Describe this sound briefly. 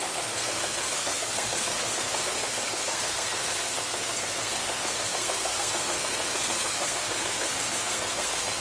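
Steady machine noise from a Yuanrox high-speed can-body welding machine running production, an even, mostly high-pitched hiss with no breaks.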